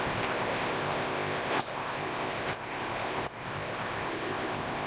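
Steady rushing of water, loud and even, dipping briefly three times.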